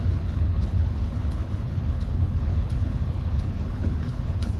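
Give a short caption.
Inside the cabin of a Hyundai HB20 1.6 automatic driving in the rain.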